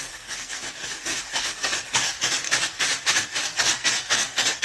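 A cat's paw scraping rapidly and repeatedly at a packet, about five strokes a second, getting louder as it goes.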